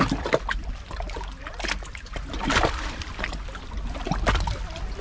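Small waves lapping and splashing against shoreline rocks: irregular slaps and trickles over a steady low rumble.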